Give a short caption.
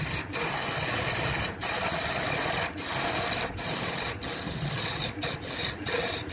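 Wood lathe running with a turning tool cutting into the spinning wood.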